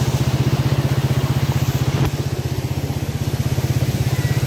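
Motorcycle engine of a sidecar tricycle running at low speed with a steady, rapid putter. A single brief knock a little over two seconds in, after which the engine is slightly quieter.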